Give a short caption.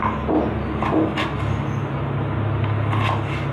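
A kitchen knife dicing banana stem slices on a wooden chopping board: a few irregular sharp knocks of the blade striking the board, over a steady low hum.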